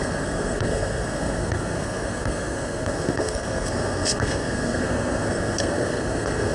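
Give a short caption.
Basketball bouncing on an asphalt court.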